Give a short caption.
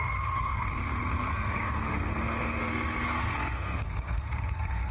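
Race car at speed on a track, heard from a microphone low on the front splitter: heavy wind buffeting and road roar, with the engine note rising in pitch under acceleration several times.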